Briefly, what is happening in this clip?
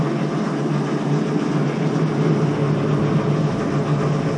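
Two-post vehicle lift's electric motor running steadily as it raises a car body shell off its chassis.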